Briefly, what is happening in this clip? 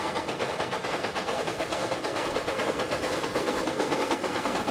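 C2-class narrow-gauge steam locomotive hauling coal wagons, running toward and past the listener: a steady mix of steam exhaust, clanking running gear and wheels clattering over the rail joints.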